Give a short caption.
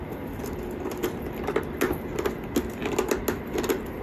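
Persian kittens playing with cat toys: irregular light clicks, taps and small rattles coming in clusters, over a faint steady hum.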